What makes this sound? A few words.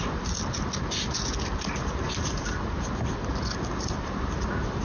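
scissors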